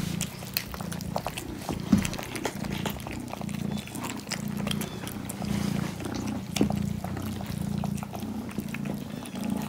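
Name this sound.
cat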